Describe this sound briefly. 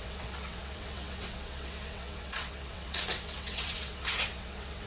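Knife and vegetables knocking and clattering on a countertop cutting board.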